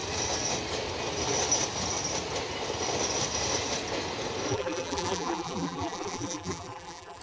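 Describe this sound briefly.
Passenger train coaches rolling past on the rails, a steady rumble and clatter with a recurring high-pitched screech.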